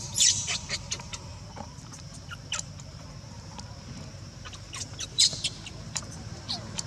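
Infant macaque giving short, high-pitched squeaks, several in a row at the start and another cluster about five seconds in, over a steady high hiss and a low hum.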